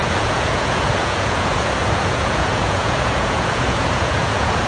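River water rushing over the rocky steps of a low dam: a steady whitewater rush.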